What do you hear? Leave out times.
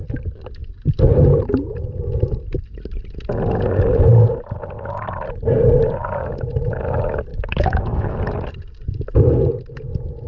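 Muffled underwater sound from an action camera in its waterproof housing: irregular gurgling and swishing of water, with a few sharp knocks.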